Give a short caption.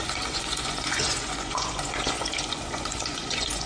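Breaded chicken cordon bleu frying in a saucepan of hot oil: steady sizzling with many small crackling pops.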